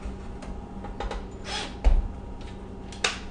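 A few scattered clicks and taps, the sharpest near the end, from hands handling a sheet-metal battery-compartment faceplate and a cordless drill as the door is set back in place.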